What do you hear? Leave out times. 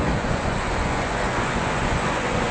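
Passenger train coaches rolling past along a platform: a steady noise of wheels on the track that swells slightly as the last coach goes by.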